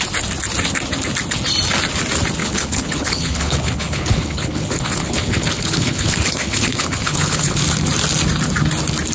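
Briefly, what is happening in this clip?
Guinea pigs chewing crisp cucumber and leafy greens close up: a steady, fast run of small crunching clicks.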